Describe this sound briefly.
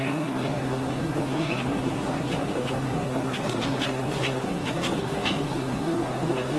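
Birds chirping faintly over a steady low hum.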